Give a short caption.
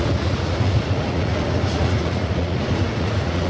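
Horn of a CFR class 060-DA (Sulzer) diesel-electric locomotive sounding a series of blasts as the freight train approaches.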